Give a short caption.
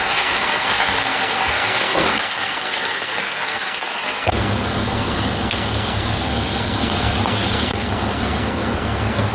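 Sliced white cabbage frying in a non-stick pan, stirred and scraped with a wooden spatula. Scattered knocks and scrapes come first.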